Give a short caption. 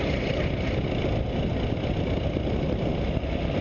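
Racing kart's engine running continuously at speed, heard up close from a camera mounted on the kart, with a dense rush of noise.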